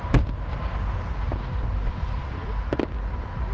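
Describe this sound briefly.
Fireworks display.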